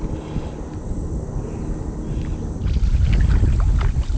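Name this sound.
fish splashing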